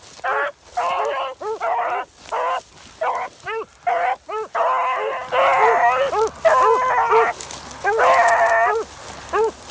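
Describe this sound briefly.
A brace of beagles baying in full cry on a trail. There is a rapid run of short chop barks mixed with longer drawn-out bawls.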